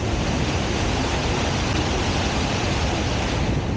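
Tohoku Shinkansen Hayabusa train passing straight through the station at about 310 to 320 km/h without stopping: a loud, steady rush that fades near the end.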